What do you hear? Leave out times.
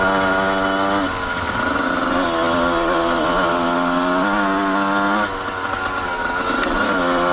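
Suzuki RM125 single-cylinder two-stroke dirt bike engine under way, its revs climbing and falling again and again as the throttle is worked.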